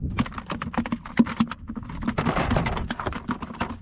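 Freshly caught barracuda flapping in a plastic basket, their bodies and tails slapping the plastic in a rapid, irregular run of sharp taps.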